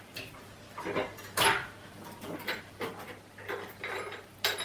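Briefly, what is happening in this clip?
Light metallic clicks, clinks and knocks at irregular intervals from hands working on a turret milling machine's ram and turret, over a steady low hum.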